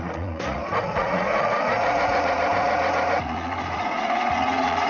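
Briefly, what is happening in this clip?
Electric motor of a motorized bandsaw fence running.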